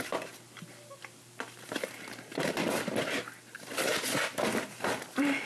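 A gift bag being rummaged through, its bag and wrapping rustling and crinkling with scattered light clicks. It is sparse at first and gets busier about halfway through.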